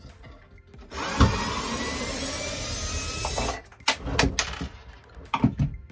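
Cordless drill/driver backing out a screw from a wooden shelf bracket. It spins up about a second in, runs steadily for nearly three seconds and stops, and a few knocks of wood follow as the shelf is worked loose from the wall.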